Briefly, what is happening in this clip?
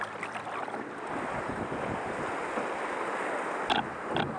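Canoe paddles dipping and splashing while river water rushes past the hull through choppy water. Later comes the steady rush of a waterfall's rapids.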